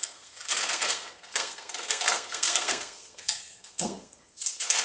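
Brown paper bag crinkling and rustling in irregular strokes as its top is folded over and taped shut, with adhesive tape pulled and torn from a desk dispenser.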